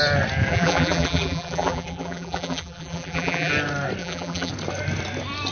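Ewes and lambs bleating, many overlapping wavering calls at higher and lower pitches, loudest at the start, again about three seconds in and near the end. The lambs are penned apart from the ewes and the two sides call to each other across the fence.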